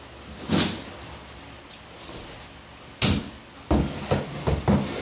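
A series of knocks and bumps from objects being handled and set down: one about a second in, a sharper one a little past three seconds, then a quick run of about five near the end.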